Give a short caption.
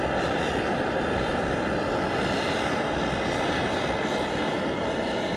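MSR Dragonfly multi-fuel stove turned up to full flame, its pressurized burner making a steady hissing rush.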